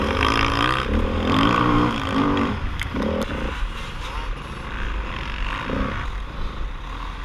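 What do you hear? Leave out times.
Dirt bike engine heard up close from the rider's helmet, revving up and down repeatedly as the bike is ridden hard over a dirt track, with scattered knocks from the bumps.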